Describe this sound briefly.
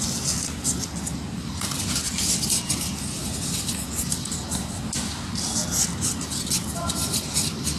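Folded paper units of a 3D origami model crackling and rustling as fingers press and handle them.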